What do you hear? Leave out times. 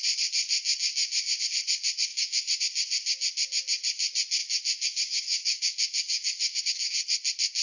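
Cicadas buzzing as one continuous high, rapidly pulsing chorus that holds steady and swells slightly now and then.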